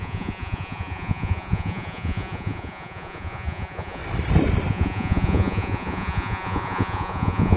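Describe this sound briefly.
Wind buffeting a phone microphone while riding a bicycle over pavement, with tyre rumble and irregular small knocks from the ride.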